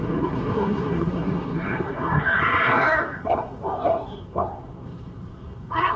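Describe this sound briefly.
An animal calling.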